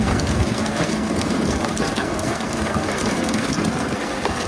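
Fishing boat's engine running steadily with a low hum, under a loud wash of noise and scattered sharp clicks and knocks.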